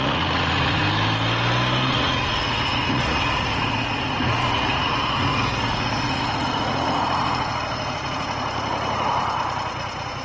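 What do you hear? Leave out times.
Triumph Trident T150V's air-cooled three-cylinder engine running as the bike is ridden, its revs rising and falling several times as it pulls away and accelerates.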